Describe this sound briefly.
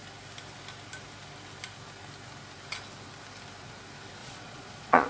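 Beaten egg frying with onion in a nonstick pan, a steady sizzling hiss.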